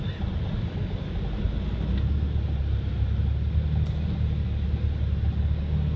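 First-generation Toyota Tacoma's 3.4-litre V6 engine running as the truck drives on packed snow, heard from inside the cab as a steady low drone with road noise. The drone grows louder about one and a half seconds in.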